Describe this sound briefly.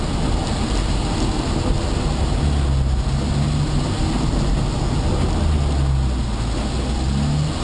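Saloon race car's engine heard from inside the cabin, its revs rising and falling at low speed as the car makes its way across the runoff back toward the track after sliding off.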